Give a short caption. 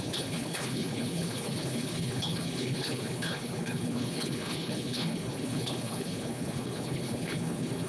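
Metal spatula scraping and clicking against a wok while stir-frying meat, over a steady low hum.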